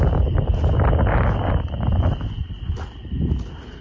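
Footsteps crunching on gravel ballast, irregular and close, over a low rumble of wind on the microphone. The steps fade out about two and a half seconds in.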